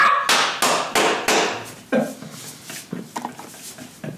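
Four sharp hand smacks in quick succession, about a third of a second apart, then a few fainter knocks.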